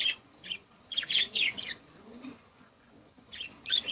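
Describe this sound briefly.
A flock of budgerigars chattering.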